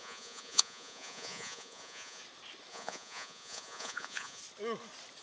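Dogs playing and scrambling in snow: faint scuffling and footsteps, with one sharp click about half a second in.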